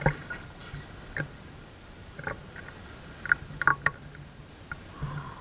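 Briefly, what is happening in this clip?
Small sea waves lapping and splashing right at the microphone held at the water's surface, with scattered sharp splashes and clicks over a quiet background.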